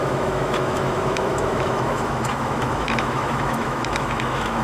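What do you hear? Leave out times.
A car driving along: steady engine and road noise, with a handful of sharp, irregularly spaced clicks or rattles.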